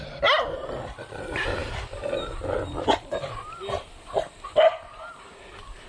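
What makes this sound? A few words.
dog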